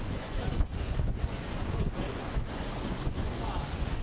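Wind buffeting the microphone, a gusty low rumble, over the background noise of a busy pedestrian street.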